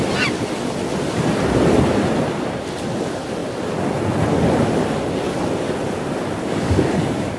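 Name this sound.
ocean waves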